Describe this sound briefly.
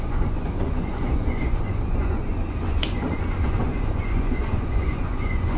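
Running noise of a JR East E231 series electric commuter train at speed, heard from inside.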